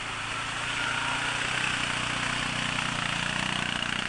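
Quad (ATV) engine running steadily under load while working through a deep mud hole, with a hiss of churned mud and water over it.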